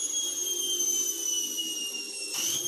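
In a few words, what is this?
washing machine motor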